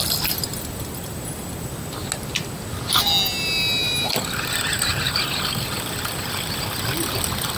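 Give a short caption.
Baitcasting reel during a cast.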